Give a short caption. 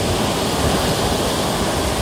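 Ocean surf.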